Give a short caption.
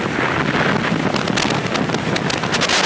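Loud wind buffeting on the microphone of a Kawasaki Vulcan motorcycle at road speed, with the bike's engine and road noise underneath.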